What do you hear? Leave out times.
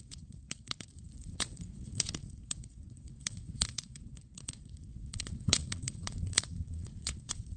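Wood campfire crackling, with frequent irregular sharp pops and snaps over a low steady rumble.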